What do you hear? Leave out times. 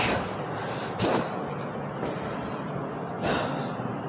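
Steady room hiss with three short, sharp breaths.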